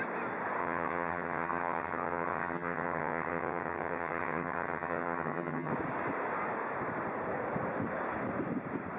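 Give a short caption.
Steady rushing noise of wind buffeting the microphone over choppy river water, with no distinct engine or paddle beat.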